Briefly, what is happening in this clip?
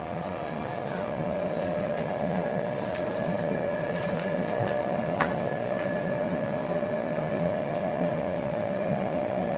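Steady running noise inside a Mark 4 passenger coach of an InterCity 225 train travelling at speed, with a constant hum-like tone over the rumble.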